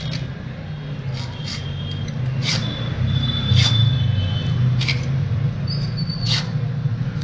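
Hacksaw strokes cutting a thin metal strip, an irregular scraping with sharp clicks and short high metallic squeals, over a steady low hum.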